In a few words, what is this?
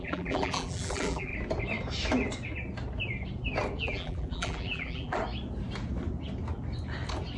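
birds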